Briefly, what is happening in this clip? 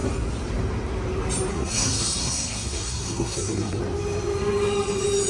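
Covered hopper cars of a freight train rolling past, their steel wheels squealing in several high, wavering tones over a steady rumble.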